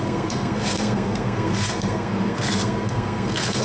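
Chef's knife slicing through a shallot and meeting a wooden cutting board: about five crisp cuts, spaced irregularly about a second apart.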